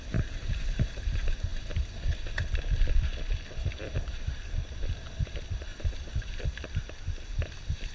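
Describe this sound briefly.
Mountain bike descending a rough dirt trail: a dense, uneven run of low thumps and knocks as the bike and the rider-worn camera jolt over the ground.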